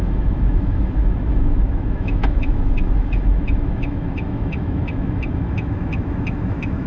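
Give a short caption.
Inside a car at expressway speed.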